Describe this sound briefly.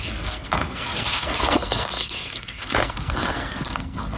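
Rustling and handling noise as a small fabric zippered pouch is unzipped and opened.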